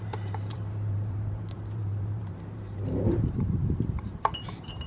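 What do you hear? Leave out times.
Light clicks and small metallic clinks of hands handling a plastic cup and the carburetor fittings under a small engine's float bowl, over a steady low hum.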